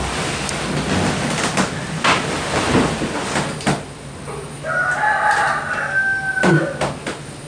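A rooster crows once, a call of about a second and a half starting about four and a half seconds in. Around it are rustling and a few sharp knocks.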